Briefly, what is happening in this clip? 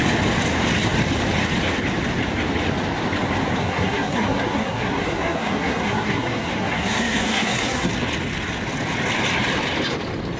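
Diesel-hauled freight train rolling past, with its wheels clicking over the rail joints under a steady rumble of locomotive engines and cars.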